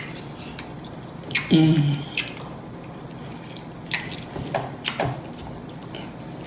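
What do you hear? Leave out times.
A person chewing food with wet mouth smacks and scattered sharp clicks.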